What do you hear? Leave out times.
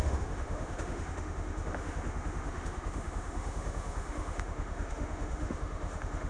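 Motorcycle engine running as the bike rides slowly down a lane and pulls up.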